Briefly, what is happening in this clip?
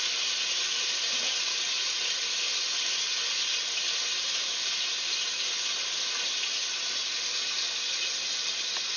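Flour-dredged chicken pieces frying in hot oil in a stainless steel pot, a steady, even sizzle as they brown.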